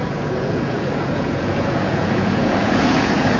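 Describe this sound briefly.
Street traffic noise.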